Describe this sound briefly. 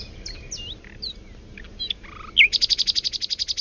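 Birdsong: scattered short whistled chirps and slurred notes.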